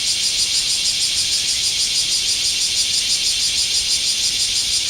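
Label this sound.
insects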